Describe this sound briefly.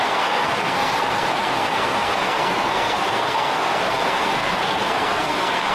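A small freestone mountain stream running, a steady, unbroken rush of water.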